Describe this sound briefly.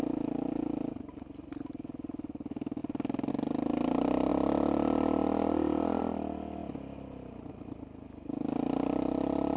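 Honda XR400's single-cylinder four-stroke engine heard from on board, riding a rough dirt track.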